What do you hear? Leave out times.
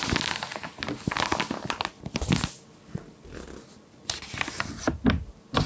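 Water-damaged magazine pages being turned and handled, the stiff paper crinkling and crackling in irregular bursts with short pauses between them.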